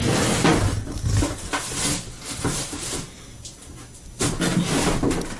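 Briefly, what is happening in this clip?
Kitchen clatter: food containers and other items knocked, shifted and set down while rummaging for food.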